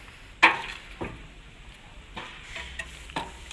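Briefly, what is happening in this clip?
Scattered metal clanks and knocks as a dented steel excavator body panel is handled and fitted onto the machine.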